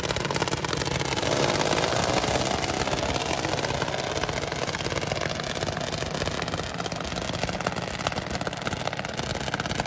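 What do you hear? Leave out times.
Junior dragster's single-cylinder engine idling steadily, with no revving.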